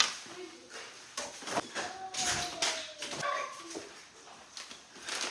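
A dog whining: one thin, slowly falling whine a little over one and a half seconds in, with a short higher note after it. Scattered clicks and rustles of food packets being handled.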